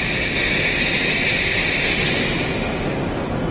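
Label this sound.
train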